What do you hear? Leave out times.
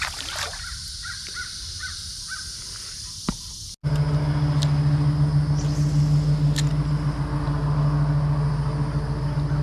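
Crows cawing now and then over a low wind rumble.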